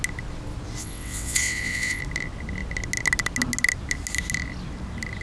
Srem, Andrew's house - plastic stopcock for a garden hose